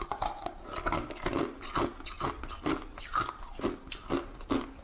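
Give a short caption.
Hard clear ice cubes being bitten and chewed.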